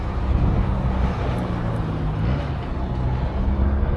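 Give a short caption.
Road traffic: a steady low rumble of motor vehicles.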